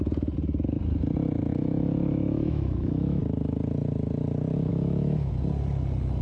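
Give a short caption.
Yamaha WR 250 F dirt bike's single-cylinder four-stroke engine under way off-road, its revs rising and falling again and again as the throttle is opened and closed.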